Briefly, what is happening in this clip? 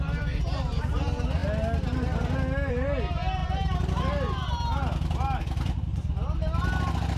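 Several people talking over one another above a steady low rumble of a motorcycle engine idling close by.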